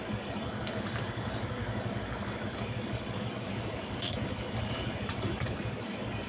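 Steady low rumble of a car heard from inside the cabin as it idles and creeps forward in a queue of traffic. Two sharp knocks, about a second and a half apart past the middle, stand out above it.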